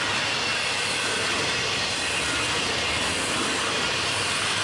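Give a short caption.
Union Pacific double-stack intermodal train's container well cars rolling past, a steady, unbroken wheel-on-rail noise.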